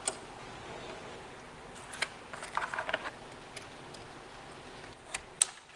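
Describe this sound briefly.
Small metal parts and hardware clinking and clattering in irregular bursts, with handling noise, as a 3D printer is assembled by hand.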